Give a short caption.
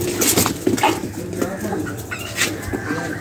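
Desi chickens clucking softly, with scattered sharp taps.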